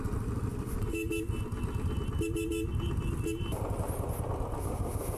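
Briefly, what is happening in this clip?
Motorcycle engine running as the bike is ridden.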